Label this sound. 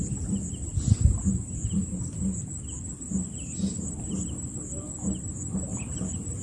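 fish splashing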